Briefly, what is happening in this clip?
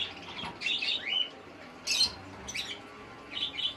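Zebra finches calling while held in the hand: short, sharp rising calls, some single and some in quick clusters, scattered throughout.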